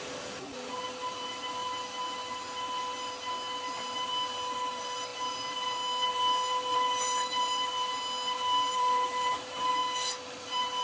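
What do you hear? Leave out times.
CNC router spindle running with a steady high whine while its bit carves a wooden door panel, the rasping of the cut wood rising and falling as the bit works.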